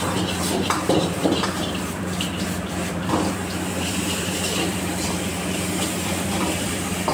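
Pad thai noodles stir-fried in a wok over a gas burner: a metal ladle scrapes and knocks against the wok again and again while the food sizzles, over a steady low hum.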